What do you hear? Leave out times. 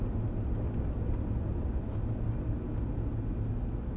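Road and engine noise of a Chevrolet Suburban heard from inside the cabin while driving on a rough highway surface, dying away gradually as it slows to a stop.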